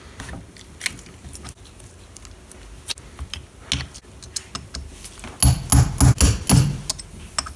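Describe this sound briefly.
Small hammer tapping metal on a cast-iron lathe apron to drive a part out.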